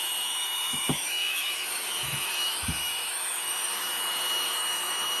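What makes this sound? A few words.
rotary tool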